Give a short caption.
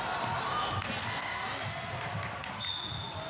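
Basketball game in a gym: a ball bouncing on the hardwood court amid shouting and cheering from spectators and players, echoing in the hall.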